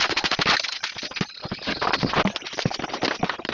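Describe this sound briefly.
Plastic spreader scraping glue across a plywood board in quick back-and-forth strokes: a dense run of small irregular clicks and scrapes.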